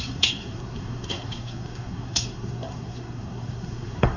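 A few small clicks and scrapes from fingers handling the opened smartwatch phone as a SIM card is fitted into its slot, with one louder knock near the end. A steady low hum runs underneath.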